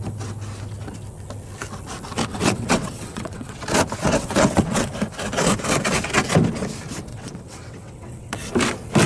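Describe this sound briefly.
A long cardboard shipping box being ripped and torn open by hand.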